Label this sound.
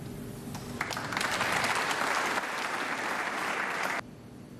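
applause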